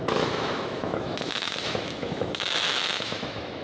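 Fireworks going off close by: a sharp bang about a quarter of a second in, a quick cluster of pops around a second and a half, a stretch of hiss near three seconds, and another crack near the end.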